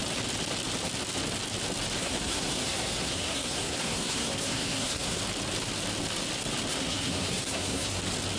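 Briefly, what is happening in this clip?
Steady hiss of rain while driving, with a low, even vehicle hum underneath.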